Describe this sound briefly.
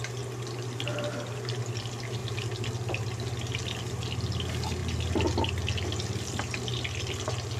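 Chopped onions sizzling in hot oil in a nonstick wok.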